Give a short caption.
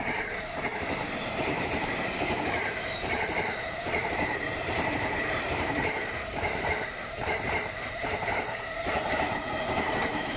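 JR East E217-series electric rapid train passing at speed.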